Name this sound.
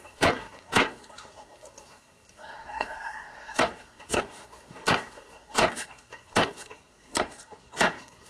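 cleaver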